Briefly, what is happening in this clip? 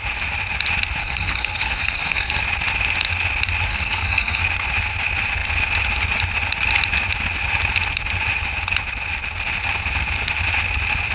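Steady wind rush buffeting the microphone of a camera mounted on a moving motorcycle, over the low rumble of the bike riding at road speed.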